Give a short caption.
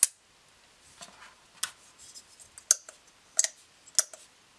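Sharp mechanical clicks from a Snapmaker emergency stop button being handled, its red mushroom cap pressed and twisted.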